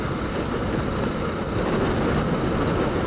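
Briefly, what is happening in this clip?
Motorcycle engine running as the bike rides along, with wind noise on the microphone.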